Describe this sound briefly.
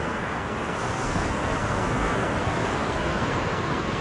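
Car driving along a road.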